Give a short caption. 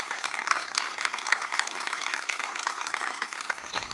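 Audience applauding.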